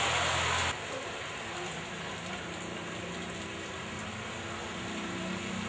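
Rain and traffic noise on a flooded street. A loud, steady hiss with an engine hum cuts off suddenly about half a second in, and a quieter, even rain-like hiss follows, with faint engine hum from cars driving through the standing water.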